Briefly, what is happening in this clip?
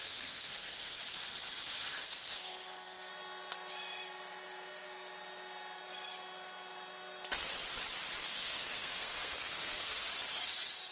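High-pressure waterjet cutting head blasting through a steel tube, a loud, steady hiss.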